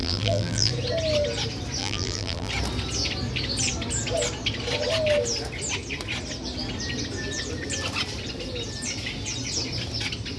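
Several caged songbirds chirping in a dense run of short, high calls, with some wing fluttering and a few lower sliding notes mixed in.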